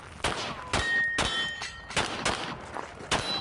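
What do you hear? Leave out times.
Pistol fired in rapid strings of two to five shots with short pauses between target arrays. After some shots a steel target rings briefly as it is hit.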